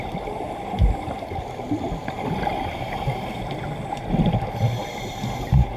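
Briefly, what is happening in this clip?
Underwater ambience from a diving camera.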